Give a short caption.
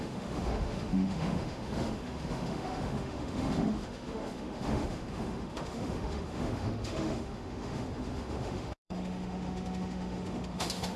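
Sawmill machinery running.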